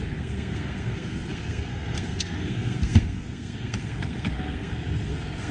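Pontoon boat lounger seat back being flipped over by hand: a few clicks, with a knock about three seconds in, as the hinged backrest folds and settles. These sit over a steady low rumble of exhibition-hall din.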